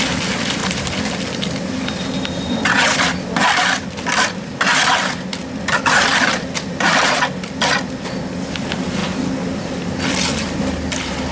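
A run of about eight short, loud scraping or rubbing strokes on a hard surface, over a steady low hum.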